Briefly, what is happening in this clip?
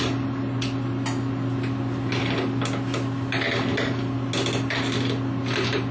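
Steady low mechanical hum of running equipment.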